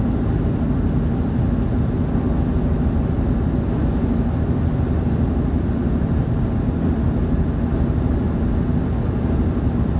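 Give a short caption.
Steady road and engine noise inside the cabin of a vehicle cruising at highway speed: a constant low rumble and hum with no changes.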